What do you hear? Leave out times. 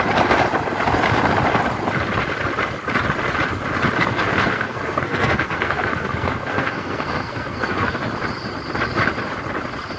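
Passenger train running at speed, heard from a coach window: a steady rumble and rush with the wheels clicking over rail joints.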